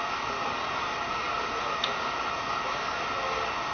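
Steady background hiss with no other activity, and one faint click about two seconds in.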